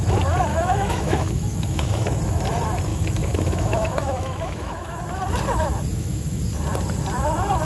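Electric motor and gears of an RGT EX86100 V2 RC crawler whining as it crawls over wet rocks, the pitch wavering up and down with the throttle and dropping away twice for about a second, over a steady low rumble.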